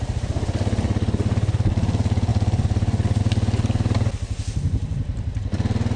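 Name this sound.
ATV engine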